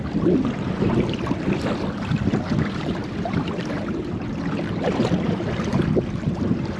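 Water lapping and sloshing against a small boat's hull, with wind on the microphone and a few faint clicks.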